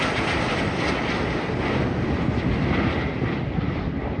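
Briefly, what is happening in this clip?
Twin rear-engined business jet climbing out just after takeoff and passing overhead.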